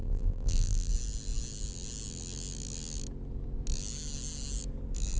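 Fishing reel being cranked to bring in a hooked lake trout on lead core line, close to the microphone: a steady gear whir that stops briefly twice, over a low steady hum.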